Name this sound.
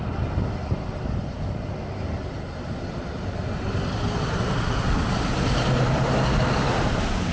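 car engine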